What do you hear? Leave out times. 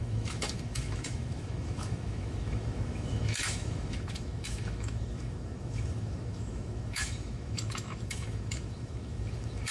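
Harbor Freight farm jack being worked by its handle.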